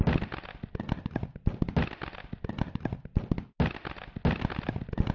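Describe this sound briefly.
Fireworks going off in quick succession.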